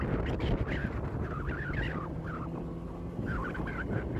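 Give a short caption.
A small fishing boat's motor running under heavy wind buffeting the microphone, with repeated high warbling squeaks coming and going while a crab gillnet is hauled aboard by hand.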